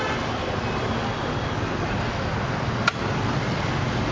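Steady background din of a restaurant, low and even, with one short metallic clink about three seconds in: a serving spoon against a plate.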